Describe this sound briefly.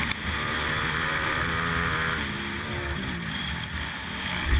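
Honda 250R motocross bike's engine heard from on board, revving up and dropping back again and again as the rider works the throttle and gears around the track, with wind rushing over the microphone.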